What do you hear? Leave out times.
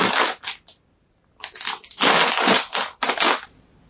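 Plastic zip bag of dried anchovies crinkling as it is handled and opened, in two spells of crackly rustling.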